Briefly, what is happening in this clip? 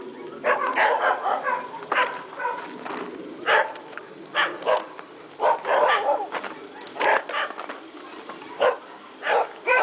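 Several caged dogs barking over and over.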